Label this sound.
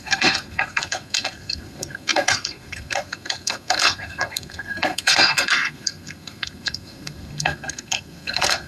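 plastic toy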